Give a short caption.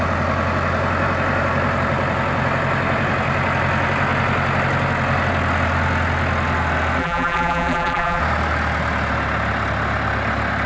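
Case IH 885 tractor's diesel engine running steadily at a low, even speed as the tractor is driven slowly around, with no revving.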